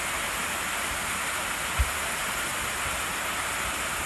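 Steady rushing of a waterfall pouring down a rock face into a shallow rocky pool, with one brief low thump about one and a half seconds in.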